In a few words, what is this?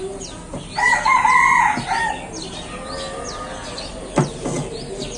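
rooster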